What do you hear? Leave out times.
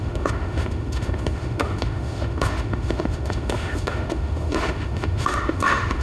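Plastic pickleball being hit back and forth with paddles in a doubles rally.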